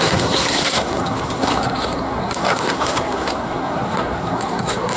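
A few sharp clicks and crunches of a person moving on loose shoreline rocks, the loudest about a second in, over a steady background hiss.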